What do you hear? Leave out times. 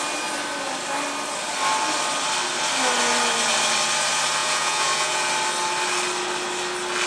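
Table saw ripping a board along the fence.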